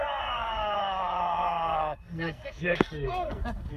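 A person's long, drawn-out vocal cry, held for about two seconds and slowly falling in pitch. Then excited voices, and a single sharp clack about three seconds in, typical of a hard plastic croquet ball being struck.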